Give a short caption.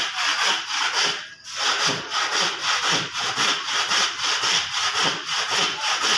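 Hand saw cutting through an old painted wooden door-frame post in steady, evenly repeated back-and-forth strokes, with a few short breaks.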